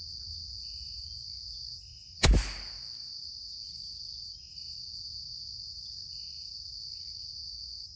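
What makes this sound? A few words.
rifle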